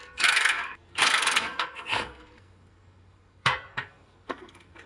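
Milwaukee cordless power tool running in short, loud bursts on the exhaust H-pipe nuts, the steel pipe ringing with each burst. This is followed a couple of seconds later by lighter metallic clicks and taps of a hand wrench on a stubborn nut.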